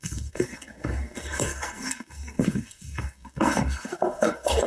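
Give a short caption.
Trading cards, a plastic card holder and a cardboard hobby box handled on a tabletop: an irregular series of sharp knocks and taps.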